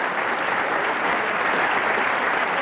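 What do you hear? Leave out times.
Applause.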